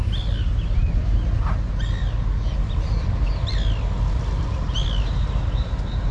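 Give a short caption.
Birds calling.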